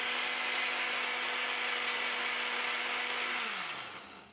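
Electric jug blender's motor running steadily, beating eggs and sugar. About three and a half seconds in it is switched off, and its hum falls in pitch as it spins down.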